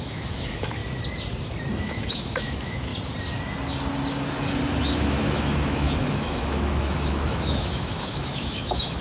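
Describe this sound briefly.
A bird chirping over and over in short high notes. Under it is a faint low rustle of potting soil sliding out of a plastic pot into a planter.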